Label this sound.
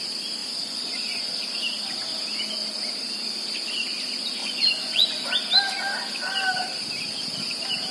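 rooster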